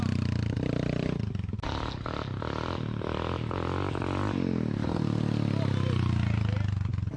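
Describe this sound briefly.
Small four-stroke single-cylinder pit bike engines running as the bikes ride along.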